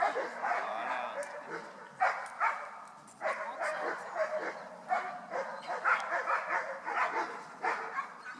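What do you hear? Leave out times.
Dogs barking, yipping and whining, almost without pause.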